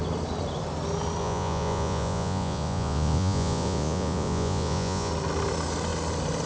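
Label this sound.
rc plane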